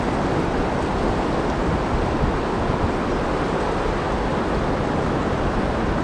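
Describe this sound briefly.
Steady rush of river water flowing over rocks, an even noise without pitch.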